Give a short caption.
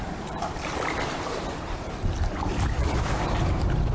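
Kayak paddle strokes: the blades dipping and splashing in the water along the hull.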